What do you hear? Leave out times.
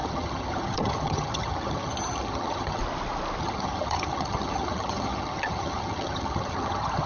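A stream running with a steady rush, with scattered sharp knocks and clicks over it.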